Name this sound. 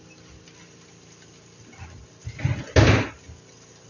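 door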